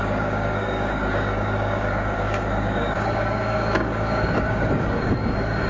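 Fishing boat's engine running steadily; its note steps slightly about three seconds in, and a sharp knock comes about a second later.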